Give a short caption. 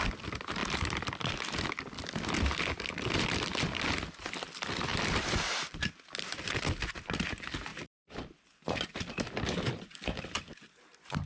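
Split firewood being unpacked from plastic bags and laid down: the bags rustle and crinkle, and the wooden logs knock and clatter against each other and the ground, with a few sharp wooden thunks.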